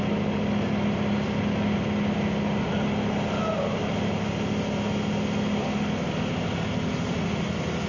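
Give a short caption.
Touchless automatic car wash running: a steady machine hum from its pumps and motors under the hiss of water and foam spraying onto a car.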